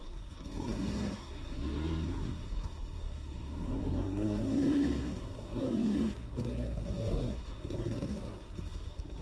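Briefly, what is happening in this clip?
Fuel-injected two-stroke engine of a KTM EXC TPI dirt bike, heard from the rider's position, revving up and down over and over as the throttle is opened and closed.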